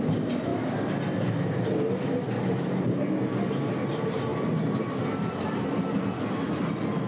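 Ghost-train ride car running along its track, a loud, steady rumble and rattle of the car on its rails.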